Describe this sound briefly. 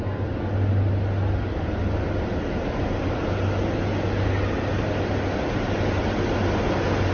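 A train running through the station on the nearest track under the trainshed roof: a steady rumble of wheels on rail.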